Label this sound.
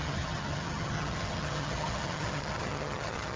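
ocean surf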